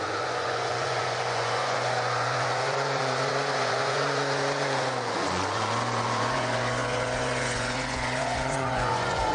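Lifted Jeep Cherokee's engine running hard as it climbs through snow: a steady pitched drone whose revs dip sharply and pick up again about five and a half seconds in.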